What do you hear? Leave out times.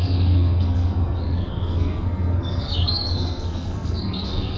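Many birds chirping and singing at once.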